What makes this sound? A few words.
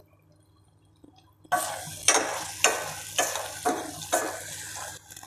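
ladle stirring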